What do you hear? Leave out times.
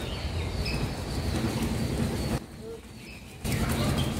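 Flour being sifted through a metal sieve onto a banana leaf, a soft rubbing and shaking, with birds chirping in the background.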